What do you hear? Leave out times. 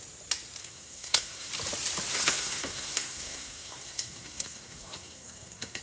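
Asian elephant pushing through dry scrub: scattered sharp twig snaps and dry leaves rustling.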